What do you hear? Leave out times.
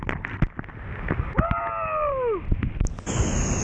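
Whitewater rushing and crashing around a kayak on a steep creek rapid, heard close up from a camera riding on the paddler.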